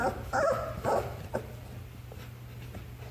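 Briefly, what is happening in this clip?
Young Labrador puppy whimpering.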